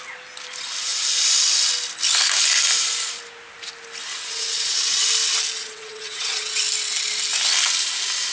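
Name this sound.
RC car motor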